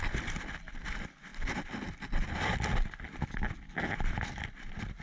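Irregular rustling and scuffing of a player on foot: footsteps on a woodland path, with clothing and gear rubbing and leaves brushing past, up close to the microphone. It starts suddenly just after the opening moment of silence.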